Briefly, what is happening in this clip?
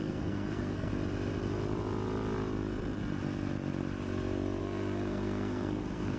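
KTM 500 EXC single-cylinder four-stroke engine revving hard through an FMF exhaust with the dB killer removed. The engine note climbs and drops over and over as the bike accelerates out of bends and slows into them.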